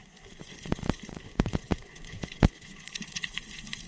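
Underwater sound picked up by a submerged action camera: a faint steady crackle with scattered sharp clicks, the loudest about two and a half seconds in.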